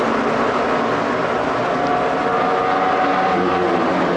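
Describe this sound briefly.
A pack of NASCAR Sprint Cup stock cars racing at speed, their V8 engines making a layered drone whose pitch slides down and up as cars pass the trackside microphones.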